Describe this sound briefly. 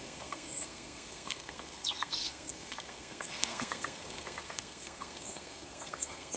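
Outdoor ambience of faint, high, short chirps of small birds, with scattered sharp clicks and crackles over a steady hiss.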